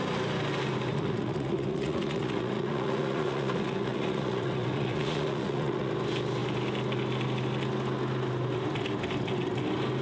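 1970 Plymouth Superbird's 7.0-litre V8 idling, with a short rise and fall in engine speed near the start.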